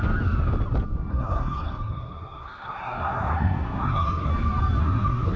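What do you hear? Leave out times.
Roller coaster train rushing up and down a vertical spike, with wind blasting the microphone and riders yelling and screaming.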